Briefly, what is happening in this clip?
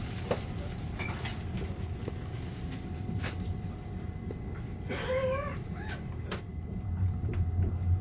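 Moving train heard from inside the carriage.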